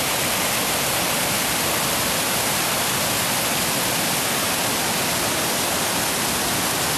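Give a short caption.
Düden waterfall and river whitewater churning: a loud, steady rush of water.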